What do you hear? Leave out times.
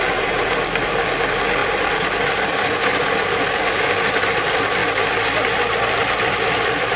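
Steady rolling roar and rattle of a plastic toy car's hard wheels on asphalt as it is towed on ropes.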